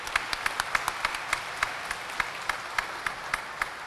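A small audience clapping in a hall: scattered, irregular hand claps, several a second.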